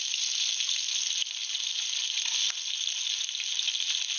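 Steamed chicken pieces shallow-frying in hot oil in a frying pan: a steady, dense sizzle with a couple of brief clicks.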